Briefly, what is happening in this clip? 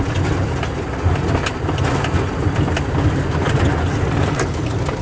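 Ford Cargo 2628 dump truck's diesel engine running steadily as it drives over a rough gravel dirt road, heard inside the cab, with many short rattles and knocks from the cab over the bumps.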